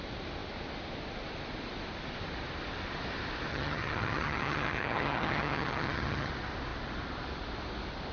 On the coast, Sound of the waves, tide, Traffic sound
Pingtung County, Taiwan, 23 April 2018